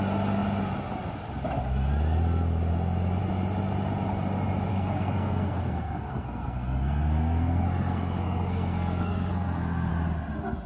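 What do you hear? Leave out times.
CAT D7R crawler dozer's diesel engine working under load while pushing brush.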